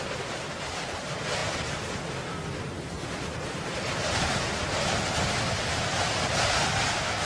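Wind rushing, coming in abruptly just after the start and growing stronger about halfway through.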